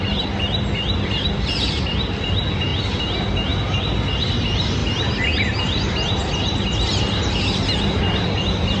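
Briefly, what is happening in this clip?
Birds chirping over a steady low hum of town background noise, one bird repeating a short, high chirp in a quick, even series.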